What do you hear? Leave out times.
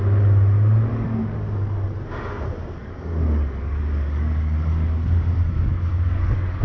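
Car driving on a rain-wet road.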